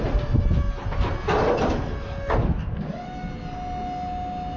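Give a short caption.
Car-carrier trailer's hydraulic deck being worked by its hand control lever: metal clanks and rattles from the steel deck.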